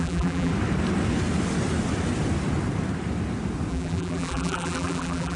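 Surf breaking and washing over a rocky shore, a steady rushing wash of seawater that grows brighter about two-thirds of the way in.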